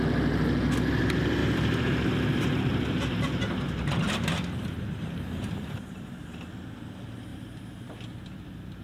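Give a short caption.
Two Toyota LandCruisers driving slowly past at close range.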